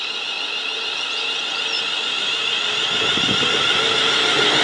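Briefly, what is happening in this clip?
London Northwestern Railway Class 350 Desiro electric multiple unit approaching along the main line. Its running noise is a steady high whine that grows steadily louder as it nears.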